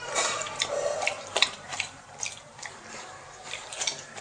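Dog lapping water from a stainless steel bowl: a series of short wet laps.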